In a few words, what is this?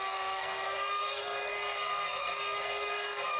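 die grinder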